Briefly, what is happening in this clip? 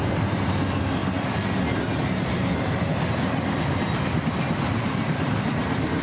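Double-stack container train rolling past at speed: a steady, loud rumble and rattle of steel wheels on rail from the passing well cars.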